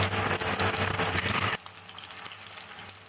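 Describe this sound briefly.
Beef seekh kababs sizzling as they shallow-fry in hot vegetable oil in a non-stick pan.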